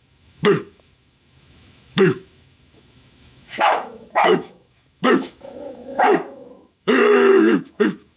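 Small scruffy dog barking in short, separate barks, about seven of them, coming closer together in the middle, with one longer, loud drawn-out sound about three-quarters of the way through.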